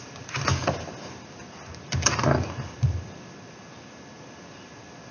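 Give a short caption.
A few scattered keystrokes on a computer keyboard, short sharp clicks in three or four small groups.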